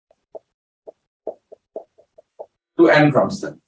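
A marker writing on a board, about ten short faint squeaks in quick irregular succession, followed by a brief bit of a man's voice near the end.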